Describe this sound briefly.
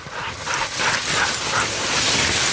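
Husky sled team running past: dogs panting.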